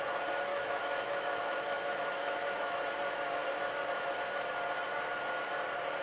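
Electric stand mixer motor running steadily with a whine, its dough hook turning bread dough in a stainless steel bowl.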